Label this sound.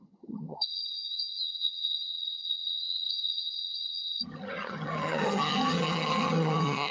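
animal roar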